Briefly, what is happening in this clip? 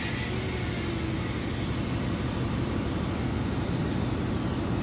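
Steady, loud drone of a ship's engine-room machinery: an even rumble with a constant low hum and a steady higher tone that doesn't change.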